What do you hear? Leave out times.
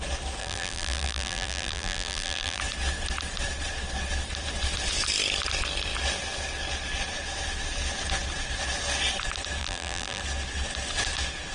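Mountain bike coasting downhill on a concrete road, heard from a camera mounted on the rider.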